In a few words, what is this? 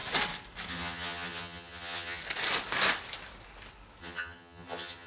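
plastic packaging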